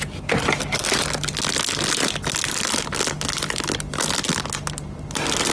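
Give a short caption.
Plastic packaging crinkling and rustling in irregular bursts as a plastic-wrapped set of cosmetic pencils is handled.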